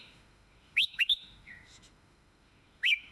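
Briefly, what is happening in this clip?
Red-whiskered bulbul singing.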